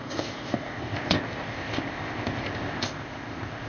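Steady whir and hum of rack server and disk shelf fans, with two light clicks of a hard-drive caddy being slid into a drive bay and latched, about a second in and about three seconds in.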